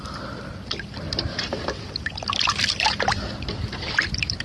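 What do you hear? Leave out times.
Water sloshing and splashing in a bucket of caught fish as a hand moves through it. There are irregular splashes.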